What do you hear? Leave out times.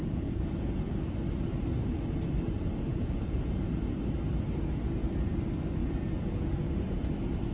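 Steady low rumble inside the cabin of a Boeing 777-300ER airliner on final approach, with a constant hum under it.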